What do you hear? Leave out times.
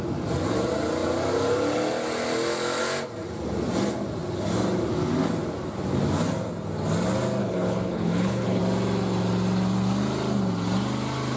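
Mega trucks' engines revving as the trucks churn through a mud hole, the engine note rising and falling again and again.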